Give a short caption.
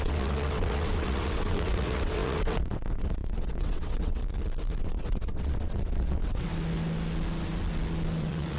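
Engines of a military riverine boat running at high speed.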